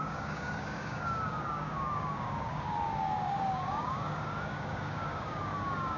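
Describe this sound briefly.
Emergency-vehicle siren wailing.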